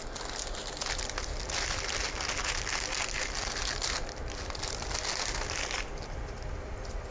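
Clear plastic packets of diamond-painting drills crinkling and crackling as they are handled, busiest in the middle and thinning out near the end.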